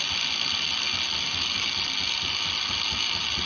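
Loud, steady hiss, strongest in the upper range, that starts suddenly and holds even before cutting off at the end.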